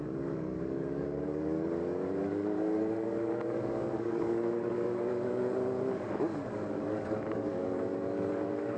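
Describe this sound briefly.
Motorcycle engine accelerating.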